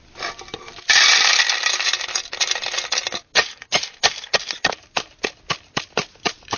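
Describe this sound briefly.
Food-preparation handling sounds.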